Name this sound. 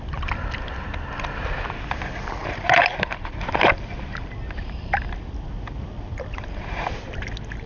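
fish gripper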